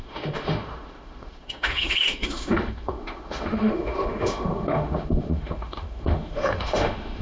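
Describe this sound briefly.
Front wheel of an e-bike being fitted into its fork: scattered light clicks and knocks of the axle, washers and nuts going into the dropouts.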